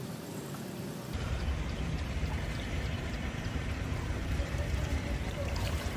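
Pond water sloshing and dripping as a man standing in it hauls a wet fishing net up out of the water. A steady low rumble starts about one and a half seconds in.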